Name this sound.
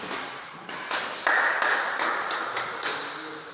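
table tennis ball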